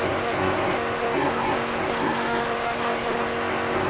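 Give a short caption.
Large waterfall pouring down a rock face: a steady, unbroken rush of falling water.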